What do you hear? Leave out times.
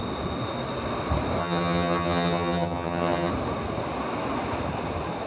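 A new Stadler-built Glasgow Subway train pulls out of the platform.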